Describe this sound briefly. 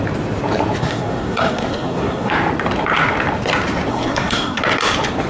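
Small plastic handling clicks as 35mm film is laid into an Olympus mju (Stylus) compact camera.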